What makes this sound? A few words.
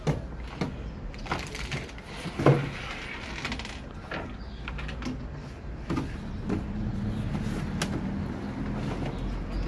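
power drill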